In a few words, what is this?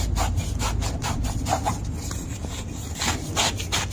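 rag wiping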